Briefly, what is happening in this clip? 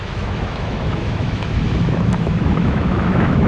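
Wind noise on the microphone of a Toyota 4Runner driving on a wet road, with a steady low rumble of engine and tyres underneath.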